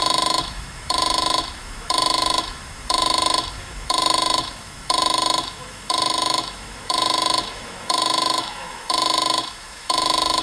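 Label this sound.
crossing bell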